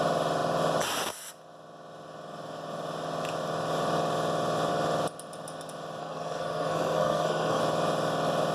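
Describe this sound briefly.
Pneumatic air ratchet running almost without pause, a steady whirring hiss, as it turns bolts.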